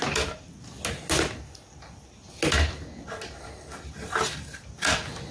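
Light irregular clicks and rustles of insulated wires and connectors being handled and pulled through a truck's factory wiring harness, with a few sharper clicks, the strongest nearly two and a half seconds in.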